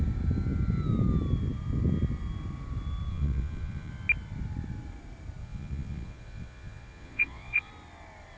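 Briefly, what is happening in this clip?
Distant whine of an electric RC plane's motor and propeller, the pitch sliding up and down as the throttle changes and the plane passes.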